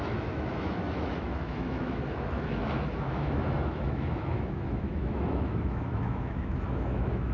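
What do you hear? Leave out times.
Jet airliner at takeoff power, a United Boeing 757 departing.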